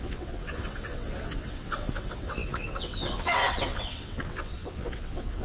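A chicken squawking once, a harsh call a little over halfway through, over light ticking footsteps on hard paving.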